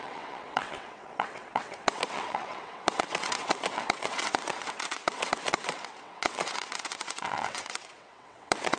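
A 16mm mixed-effect firework barrage cake firing, with many rapid sharp pops as shots launch and burst and a noisy haze between them. The pops stop briefly about eight seconds in, then resume.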